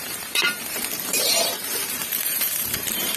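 Egg-coated soya chunks sizzling in an aluminium kadai, with a metal spatula scraping and stirring them. Sharp clinks of the spatula on the pan come a little under half a second in and again near the end, the last one ringing.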